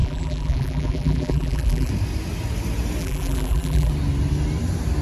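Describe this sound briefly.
Cars driving across the railroad crossing over a steady low rumble.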